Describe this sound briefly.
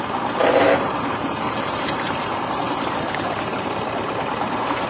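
Boat motor idling steadily.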